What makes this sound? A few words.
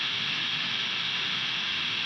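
hiss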